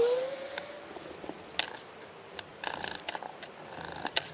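Small clicks and taps of metal parts and screws as a stepper motor mount is assembled by hand, with a screwdriver driving screws into the mounting plate. There is a brief pitched squeak at the start.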